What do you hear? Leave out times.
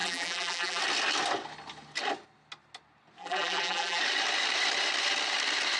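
Electric starter cranking the Craftsman riding mower's 21 hp OHV twin-cylinder engine without it catching.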